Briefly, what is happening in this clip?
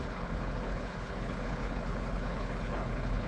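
Diesel truck engine running steadily at idle while powering the hydraulic cranes of a side-loader trailer lifting a shipping container.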